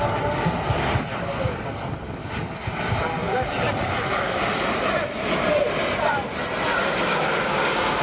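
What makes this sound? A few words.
jet aircraft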